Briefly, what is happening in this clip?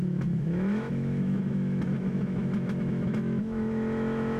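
Audi 4000S Quattro's inline five-cylinder engine droning through a straight-pipe exhaust at mostly part throttle, heard from inside the cabin.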